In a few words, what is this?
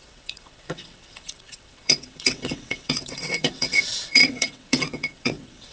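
spoon on plate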